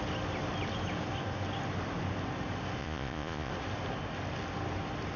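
Steady drone of a boat's engine, with water rushing and wind buffeting the microphone.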